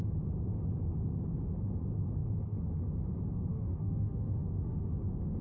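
Steady low rumble of engine, tyre and road noise heard from inside the cabin of a Volkswagen van cruising along an open road.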